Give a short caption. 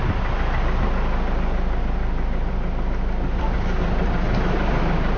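A vehicle driving along wet beach sand, its engine running steadily, with wind buffeting the microphone at the open side window and surf faintly behind.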